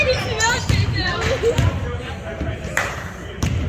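Basketball bouncing on a hardwood gym floor during play, with sneakers squeaking and players' voices echoing in the large hall. A sharp thud comes about three seconds in.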